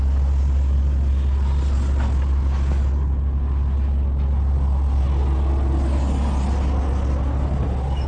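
Short school bus engine idling with a steady low drone.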